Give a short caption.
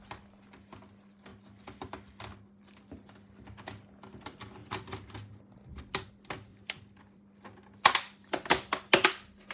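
Sharp plastic clicks and snaps from the Asus X453M laptop's top case as it is pressed down around the keyboard and palm rest and its clips snap into place.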